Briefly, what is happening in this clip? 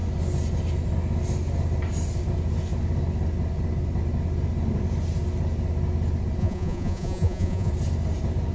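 Light clicks and taps of fingers handling a perfume bottle and its cap.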